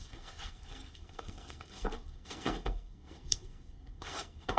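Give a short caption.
Plastic shrink wrap being torn off a trading-card box and crumpled in the hands: irregular crinkling and tearing with sharp crackles scattered throughout.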